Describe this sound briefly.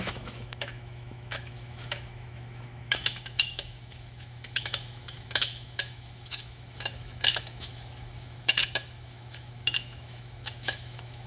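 Irregular metallic clicks and clinks of a wrench working on a brass pressure-test fitting threaded into the oil hole of a Flygt 3152 pump's steel housing, over a steady low hum.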